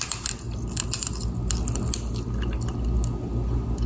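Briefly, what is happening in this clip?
A person chewing and crunching food close to the microphone.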